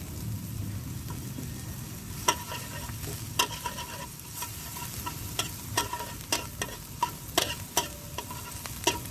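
Chopped garlic sizzling in hot cooking oil in a steel pan, being sautéed until it browns, with a steady hiss. A metal spatula scrapes and taps the pan as it stirs, the clicks coming more often in the second half.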